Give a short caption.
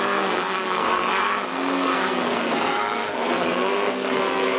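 Several large radio-controlled aerobatic planes' engines and propellers running together as the planes hang in a hover, overlapping drones whose pitch keeps rising and falling as the throttles are worked to hold them up.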